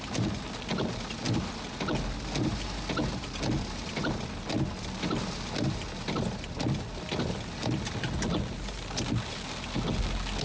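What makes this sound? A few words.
windshield wipers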